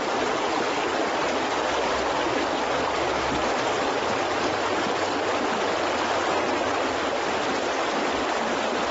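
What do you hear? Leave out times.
Shallow, stony stream flowing.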